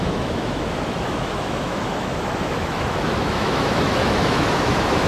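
Surf washing in small waves onto a sandy beach, a steady rushing noise, with wind rumbling on the microphone.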